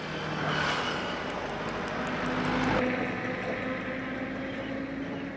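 Petrol pouring from a plastic bottle into a plastic measuring cup: a rushing, splashing pour that swells and then stops abruptly about three seconds in. A low steady hum runs underneath.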